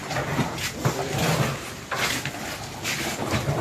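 Long wooden paddles scraping and knocking in a large wok of thick, sticky jenang as it is stirred, in irregular strokes.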